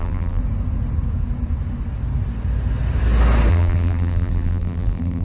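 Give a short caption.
Steady low rumble of a car's engine and tyres on asphalt, heard from inside the cabin.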